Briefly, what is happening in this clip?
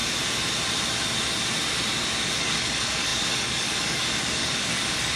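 Shoe finishing machine running with its dust-extraction fan and a shop vacuum, a loud steady rushing hum. A rubber Birkenstock sole is being sanded on the machine's light-grit Naumkeag pad.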